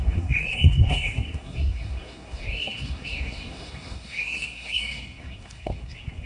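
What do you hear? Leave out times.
Small birds chirping in short repeated calls, over a few low rushing puffs of breath as a person blows into smouldering newspaper and twig kindling to get a fire to catch.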